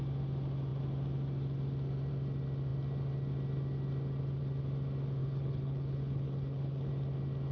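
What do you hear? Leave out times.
Helicopter engine and rotors heard inside the cabin in steady cruise: a loud, constant low drone with steady higher tones over it.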